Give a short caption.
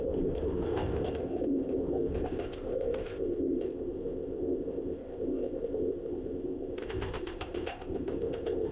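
Domestic pigeons cooing in a loft: a continuous low, warbling coo with scattered short clicks and rustles.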